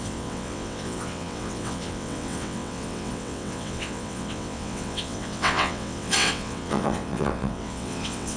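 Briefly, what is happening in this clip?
Dumplings frying in a small pot of shallow oil, a steady low sizzle.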